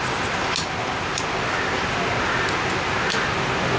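Light metal clicks of a saw chain and guide bar being handled on an angle-grinder chainsaw attachment: a few separate ticks, then a louder clatter of metal at the very end.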